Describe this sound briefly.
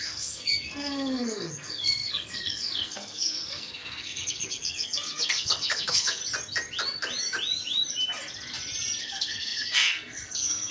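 Caged songbirds, European starlings among them, chirping and whistling together.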